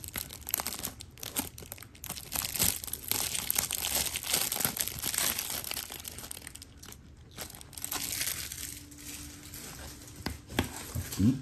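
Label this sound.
plastic wrapping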